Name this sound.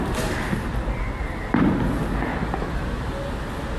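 fireworks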